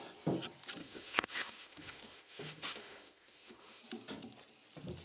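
Footsteps on a wooden plank floor, a few soft thuds about a second apart, with rustling and a single sharp click about a second in.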